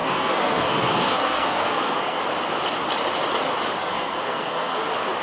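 Steady rush of sea surf washing over shore rocks.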